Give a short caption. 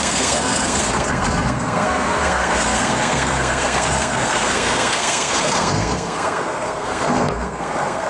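1959 Mack B61T's Thermodyne inline-six diesel starting from cold and running, after two years of sitting.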